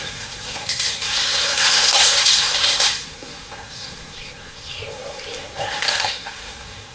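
Mechanical handling noise from a bicycle on a work stand as the rear wheel with its new cassette is worked into the frame: two stretches of rustling and clattering, with one sharp click about one and a half seconds in.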